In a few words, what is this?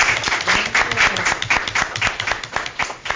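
applause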